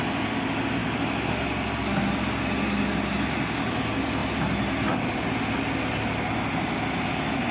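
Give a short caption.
Diesel engine of a JCB tracked excavator running steadily under load while its boom and bucket work.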